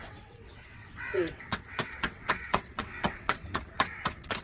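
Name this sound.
bird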